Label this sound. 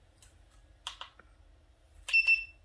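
clicks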